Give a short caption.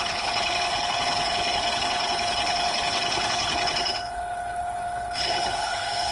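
Vintage metal lathe taking a facing cut on a metal disc with a tool bit: a steady high-pitched ringing whine from the cut.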